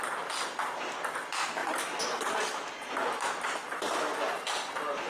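Table tennis ball clicking: sharp, irregularly spaced clicks of the ball off the paddles and bouncing on the table and floor, the loudest about four seconds in.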